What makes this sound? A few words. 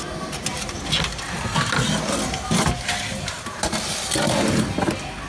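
DVR chassis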